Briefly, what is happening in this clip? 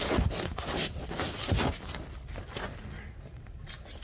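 Handling noise: a few knocks and rustles as things are gripped and moved.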